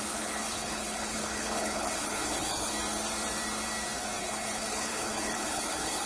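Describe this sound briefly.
Lefant M210 robot vacuum running in spiral mode, heard faintly as a steady motor hum with a soft hiss.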